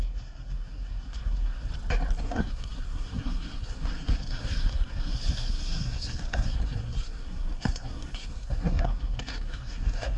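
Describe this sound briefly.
A small sport-fishing boat under way: a steady low engine rumble and the rush of its wake water, with scattered knocks on the deck and gear.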